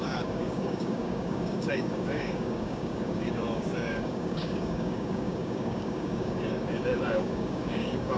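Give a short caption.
Steady engine and tyre noise heard from inside a vehicle's cab cruising at highway speed.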